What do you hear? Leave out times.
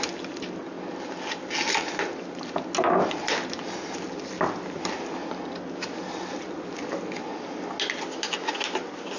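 Knife and hands deboning a raw turkey on a wooden board: scattered, irregular clicks and knocks of the blade against board and bone, with softer sounds of skin and meat being worked off the carcass. A few knocks stand out louder than the rest.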